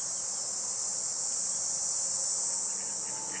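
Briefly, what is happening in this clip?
Steady, high-pitched chorus of summer insects, such as crickets.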